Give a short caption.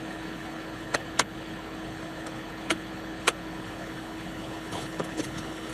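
Steady cabin hum from the 2013 Skoda Fabia's idling engine and air-conditioning fan, with one constant tone. Over it come about eight sharp plastic clicks, several in close pairs, as the overhead map-light switches are pressed and the sun visor is moved.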